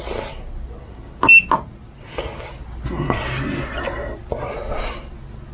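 VDIAGTOOL BT500 handheld battery tester giving one short, high key-press beep a little under one and a half seconds in. Faint handling noise and a click follow.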